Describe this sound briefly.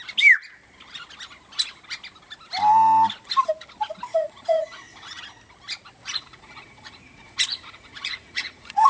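Handheld bird-call whistles blown to imitate birdsong: many short chirps and quick rising and falling whistled notes.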